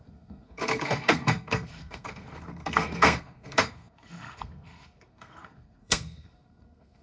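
Folding camping table with a slatted roll-up tabletop being set up: the slats clatter and the frame clicks in a quick run starting about half a second in, followed by a few scattered clicks and one sharp snap near the end.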